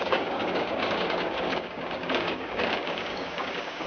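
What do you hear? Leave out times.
Footplate noise of the Kitson & Co 0-6-0T steam locomotive A.No.5 in steam: a steady rushing with irregular clatter and small knocks.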